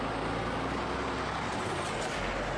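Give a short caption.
Heavy military trucks and eight-wheeled armoured personnel carriers driving past one after another, diesel engines running and tyres rumbling on the road.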